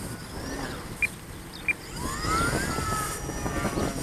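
Radio-controlled model airplane's motor and propeller whining in flight, its pitch sliding upward from about two seconds in as it passes, over a low rumble of wind on the microphone.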